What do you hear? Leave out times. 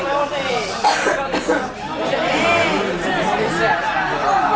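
People's voices talking and calling over one another, with no single voice carrying clearly.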